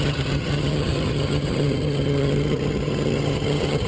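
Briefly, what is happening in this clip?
Sport motorcycle riding at speed, its engine running under heavy wind rush on the low-mounted camera's microphone. The engine note climbs in pitch several times as the bike accelerates, over a steady low drone.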